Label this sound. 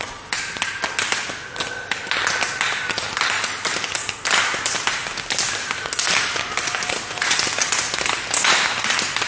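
clapping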